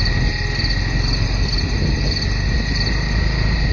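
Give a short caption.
Insects chirping.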